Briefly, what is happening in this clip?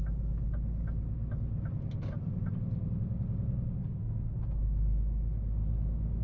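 Scania truck's engine and tyre noise heard from inside the cab while driving, a steady low drone.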